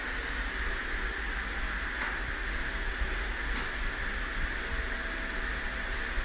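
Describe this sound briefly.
Steady background noise.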